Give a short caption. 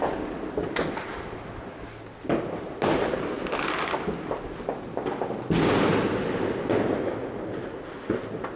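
New Year's Eve fireworks and firecrackers going off around the neighbourhood: a dozen or so bangs of varying loudness, each trailing off in a long echo.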